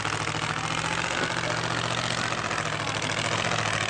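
Monster truck's engine running at steady revs with a fast, even exhaust beat and a steady hiss over it, as the truck drives up onto the cars.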